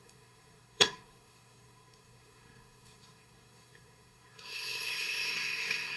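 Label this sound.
fork and vape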